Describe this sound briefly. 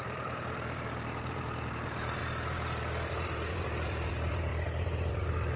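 2010 Honda CBR1000RR inline-four engine idling steadily.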